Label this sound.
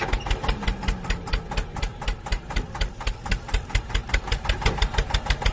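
tractor engine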